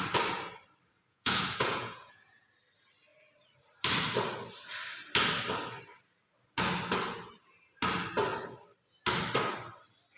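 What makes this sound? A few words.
ball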